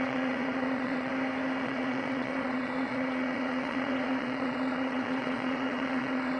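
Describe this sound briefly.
Mi-8MTV-1 helicopter in flight, heard from inside: a loud, unbroken drone of turbines, gearbox and rotor, with a strong steady low hum and a fainter high whine over a dense rushing noise.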